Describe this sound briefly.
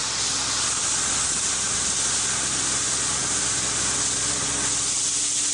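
Wheeled excavator's diesel engine running steadily while its hydraulic rotary sweeper brush spins against asphalt, a constant hiss of bristles over the engine hum.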